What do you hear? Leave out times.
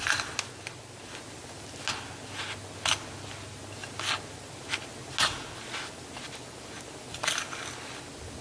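Metal utensil knocking against the side of a glass mixing bowl while stirring crumbly flour dough.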